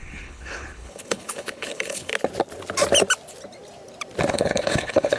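Close crunching of snow and rustling of gear, heard as two spells of quick irregular crackles. The second spell starts a little over three and a half seconds in.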